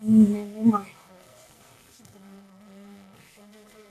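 A child's voice humming without words: a short, louder hum that rises at the end in the first second, then a quieter steady hum held for about a second near the middle.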